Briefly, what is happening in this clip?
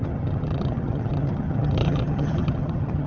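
Intercity coach's diesel engine running with tyre and road noise, heard inside the cabin while cruising.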